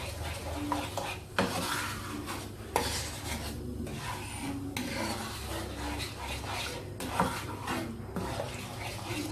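Wooden spoon stirring and scraping through sugar syrup in a non-stick frying pan as the syrup heats, with a few sharp knocks of the spoon against the pan.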